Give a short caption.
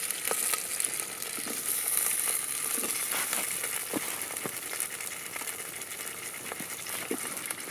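Bratwursts, onions and peppers sizzling in a small stainless steel pot over a campfire: a steady frying hiss with scattered small crackles.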